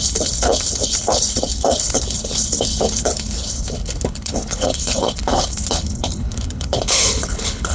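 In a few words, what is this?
ladle stirring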